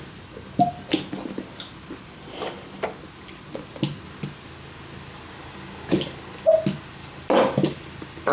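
A squeeze bottle of barbecue sauce being squeezed out: wet squelches and sputtering squirts as air and thick sauce are forced through the nozzle. There are two short squeaks, one about a second in and one near the seven-second mark, and the biggest sputters come near the end.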